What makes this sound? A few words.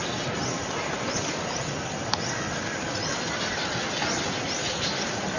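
ambience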